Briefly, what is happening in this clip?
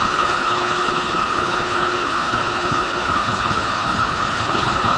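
A metro train pulling out of the station.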